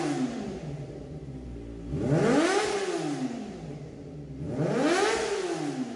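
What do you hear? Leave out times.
Kawasaki ZX-25R's 250 cc inline-four, fitted with a Yoshimura carbon exhaust, free-revving on a stand: six throttle blips, each rising and falling in pitch.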